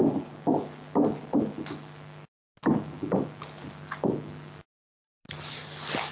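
Footsteps on a stage floor, sharp knocks about two a second, as two people walk to and from a lectern. The sound drops out twice briefly, and a soft rustle follows near the end.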